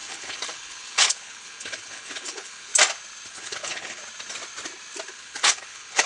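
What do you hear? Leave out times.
Wood fuel crackling inside a homemade scrap-metal gasifier: sharp pops and snaps.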